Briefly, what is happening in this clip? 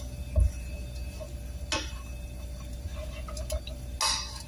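Metal tongs and a silicone spatula tossing rice vermicelli in a wok: scattered clicks, light knocks and short scrapes against the pan.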